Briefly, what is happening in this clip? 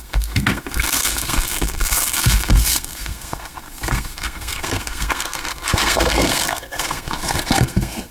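Foil packs and wrapping of a 2016 Panini Contenders Football card box being torn open, crinkling and tearing in irregular bursts with short pauses between them.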